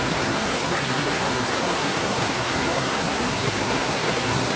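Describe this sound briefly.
Small rocky waterfall.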